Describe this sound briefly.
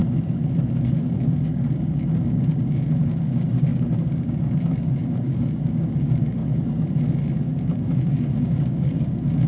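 Cabin noise of a Boeing 777-300ER in flight: a steady low drone of its GE90 turbofan engines and the airflow over the fuselage, heard from a window seat.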